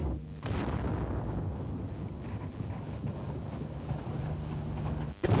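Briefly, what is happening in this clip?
Exploding artillery shells with a heavy continuous rumble.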